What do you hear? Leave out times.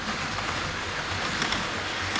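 HO-scale model train running on KATO Unitrack, a steady fine rattle of wheels on rail with rapid clicking.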